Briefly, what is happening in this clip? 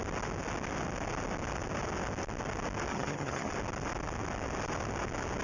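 Loud, unchanging wind rush on the microphone of a camera mounted on a moving motorcycle at road speed, drowning out the engine.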